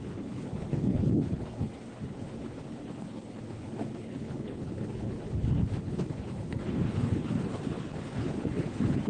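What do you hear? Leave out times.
Wind buffeting the microphone in irregular low gusts.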